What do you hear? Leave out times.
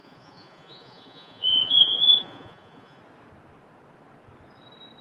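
Large niltava singing.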